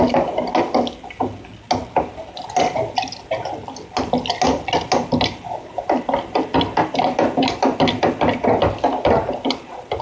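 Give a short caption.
A spoon stirring hot chocolate in an aluminium saucepan: quick, uneven clicks and scrapes of the spoon against the metal sides, with the liquid swishing.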